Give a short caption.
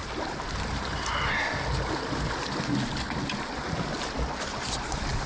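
Wind buffeting the microphone over sea washing against the rocks, with a few light clicks.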